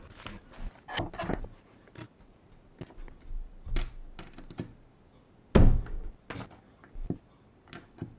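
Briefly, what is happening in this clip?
Metal tweezers clicking and tapping on small LEGO plastic pieces and the tabletop as bricks are picked up and pressed together, with plastic pieces clattering. Irregular sharp clicks with a few louder knocks.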